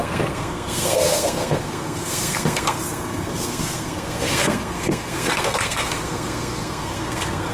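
Scattered clicks and knocks of a garden hose coupling being tightened onto a water heater's plastic drain valve and the valve being turned, with a sharper knock about four and a half seconds in.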